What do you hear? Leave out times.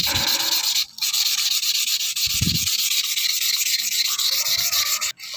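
An agate gemstone is rubbed by hand in circles on wet, coarse wet-and-dry sandpaper, giving a steady gritty scraping hiss. This is the coarse sanding stage that takes off the dull surface before moving to 800 grit.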